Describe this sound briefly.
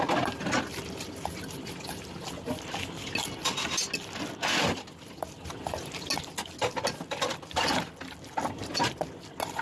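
Metal spoon clinking and scraping against a stainless steel mixing bowl, with wet sounds of raw chicken pieces being dropped in and stirred with spices. The clinks come irregularly throughout.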